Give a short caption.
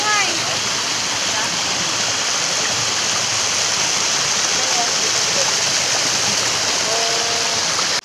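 Small waterfall cascading over rocks into a pool: a steady rush of falling water.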